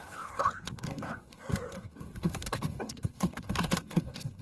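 A speared spangled emperor splashing at the surface, then flapping and slapping on the deck of an aluminium dinghy in rapid, irregular knocks.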